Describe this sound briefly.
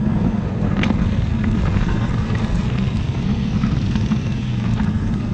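ATV engine running steadily while riding along a dirt road, a constant low drone with a few faint clicks and knocks.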